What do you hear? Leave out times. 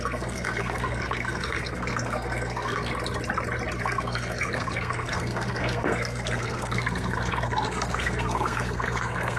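Steady splashing trickle of water falling from a hang-on-back aquarium filter's outflow into a shallow pool, over a low steady hum.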